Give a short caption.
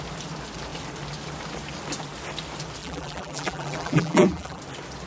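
Heavy rain falling steadily.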